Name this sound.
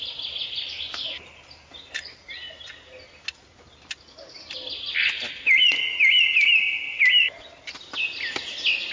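bird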